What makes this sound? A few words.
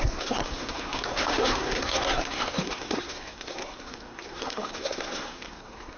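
handling noise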